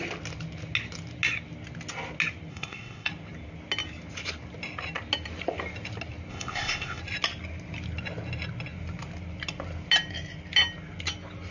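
Metal spoons clinking and scraping against ceramic plates and bowls as people eat, in sharp irregular taps scattered throughout.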